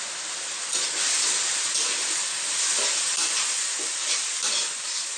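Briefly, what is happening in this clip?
Snow peas and Chinese celery sizzling in a hot wok while a metal spatula stirs and tosses them, scraping and knocking against the pan.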